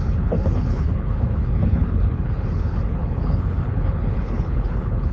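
Steady road and tyre rumble with engine noise, heard inside a vehicle's cabin while cruising at highway speed.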